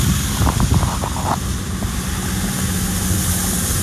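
Vehicle driving over a slushy, partly flooded road: engine rumble with tyres hissing and splashing through slush and water, and wind on the microphone.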